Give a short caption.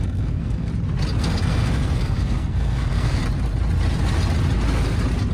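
Steady low rumble of a Toyota Yaris driving on an unsealed gravel road, heard from inside the cabin: tyre and road noise with the engine underneath.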